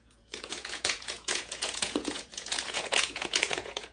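Close, irregular crackling and crinkling of chocolate-coated foam bananas (Schokobananen) being bitten and chewed, starting about half a second in.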